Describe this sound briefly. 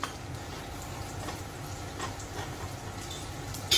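Chopped garlic and shallots sizzling in oil in a frying pan, stirred with a spatula.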